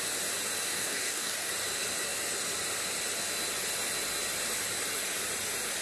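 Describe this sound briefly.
Eureka Forbes 800-watt handheld vacuum cleaner running with a steady motor whine.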